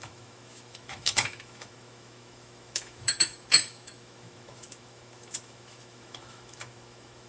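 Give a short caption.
Scattered clicks and brief clatters of small metal washers and nuts being handled and fitted onto the bolts of a wooden printer-bed mount.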